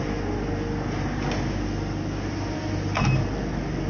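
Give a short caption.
Pneumatic pad printing machine cycling: a steady mechanical hum, with short air hisses and a few sharp clacks as the silicone pad moves up and down between the ink plate and the part.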